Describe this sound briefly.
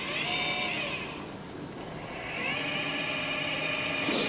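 Celestron 8SE mount's drive motors whining faintly as the telescope slews on hand-controller commands.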